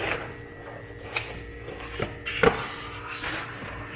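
Handling sounds as a plastic-wrapped metal plaque is pulled out of its cardboard box: a run of rustles and scrapes, the sharpest about two and a half seconds in.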